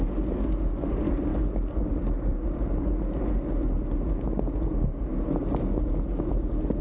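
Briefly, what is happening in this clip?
Wind buffeting the microphone of a handlebar camera on a moving bicycle, over the steady rumble of a knobby mountain-bike tyre rolling on asphalt.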